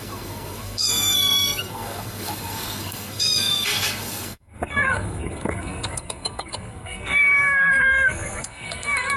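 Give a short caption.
Cats meowing.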